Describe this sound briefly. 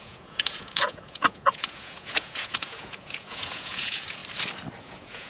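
A ferro rod scraped hard with a knife several times in quick succession, throwing sparks onto a pile of dry wood shavings. The shavings catch and crackle as they flare up.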